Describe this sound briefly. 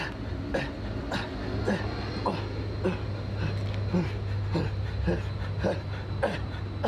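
A man breathing hard in short, sharp exhales or grunts through a set of push-ups, over a steady low hum.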